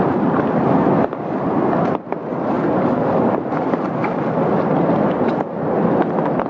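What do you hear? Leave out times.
Steady rain, a dense crackling patter of drops.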